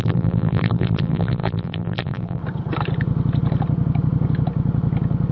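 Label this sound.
ATV engine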